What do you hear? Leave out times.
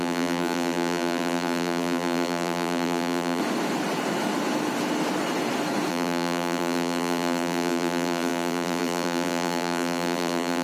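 Hot steel rolling mill running: steady, loud machinery noise from the roll stands and their drives as red-hot bar is rolled, with a hum that comes and goes and a faint high whine.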